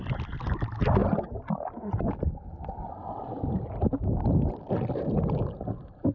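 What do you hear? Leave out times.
Choppy seawater splashing and sloshing over a GoPro held at the sea surface.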